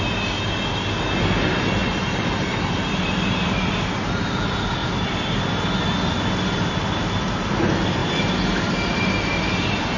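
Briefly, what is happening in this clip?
Steady low background rumble, with faint wavering high tones drifting in and out above it.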